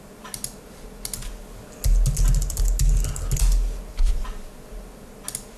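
Computer keyboard typing: a short run of keystrokes, most of them between about two and four seconds in, with one louder click near the end.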